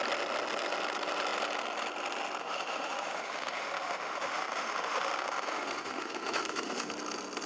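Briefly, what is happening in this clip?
Vitamix blender grinding a thick, nearly dry mixture of almonds, oats, chia seeds, cocoa, oil and maple syrup.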